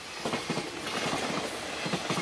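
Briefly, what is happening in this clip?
A freight train passing at speed.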